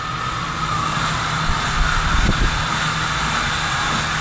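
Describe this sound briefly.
Steady loud roar and hum of a drying blower pushing air into a long inflated plastic lay-flat duct.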